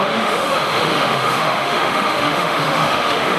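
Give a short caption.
An O-scale narrow-gauge model diesel locomotive runs slowly, hauling log wagons, with a faint steady whine. Behind it is a continuous murmur of many voices.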